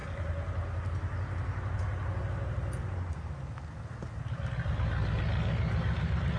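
Bacon frying in a camp pan, a steady sizzle with a few small pops, under a gusty low rumble of wind on the microphone that grows louder about four and a half seconds in.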